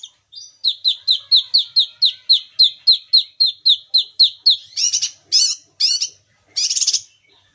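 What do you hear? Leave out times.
A kinoi songbird singing: long, rapid trills of evenly repeated notes, broken by sharp higher chirps and one high whistled phrase that rises and falls.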